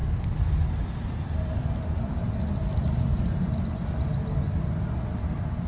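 Steady low outdoor rumble, with scattered faint clicks and a short, faint high trill a little before halfway.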